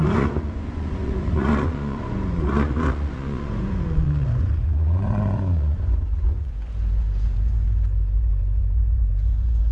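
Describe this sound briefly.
Range Rover P530's 4.4-litre twin-turbo V8 revved in a series of short blips through a QuickSilver sports exhaust, settling back to a steady idle between them.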